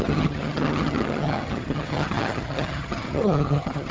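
Mountain bike rolling rough over rutted, slushy snow and onto dirt: tyres crunching and the bike jolting and rattling, with a steady rumble of wind and ride noise on the mic. Near the end comes a short vocal sound from the rider.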